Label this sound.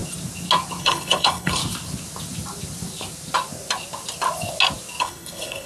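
socket wrench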